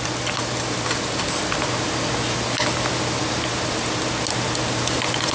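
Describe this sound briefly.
Small plastic LEGO pieces clicking and tapping against each other as fingers fit a puppy figure into a brick doghouse: scattered light clicks.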